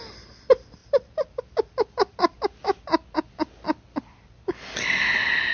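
A burst of laughter: a quick run of about fifteen short 'ha' pulses, roughly four a second, then a long breathy exhale like a sigh after laughing.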